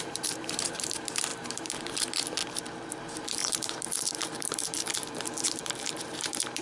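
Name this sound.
booster pack wrapper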